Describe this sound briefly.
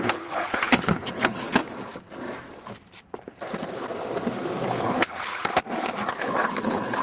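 Skateboard wheels rolling on pavement, with repeated sharp clacks of the board snapping and landing.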